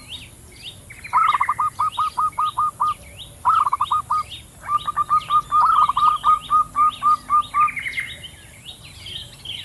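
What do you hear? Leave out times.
Zebra doves calling back and forth.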